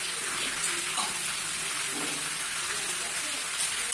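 Beguni, battered eggplant slices, deep-frying in hot oil in a kadai with a steady sizzle, and one sharp click near the end.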